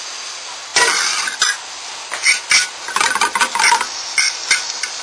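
A metal fork clinks and scrapes against an aluminium frying pan as anchovies are mashed into the hot oil: a string of sharp, irregular knocks over a low steady hiss.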